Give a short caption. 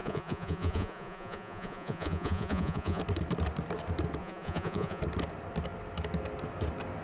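Typing on a computer keyboard: quick runs of key clicks in bursts with short pauses between them, over a faint steady hum.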